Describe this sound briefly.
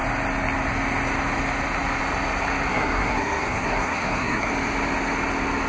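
Steady background noise with a constant low hum, unchanging throughout.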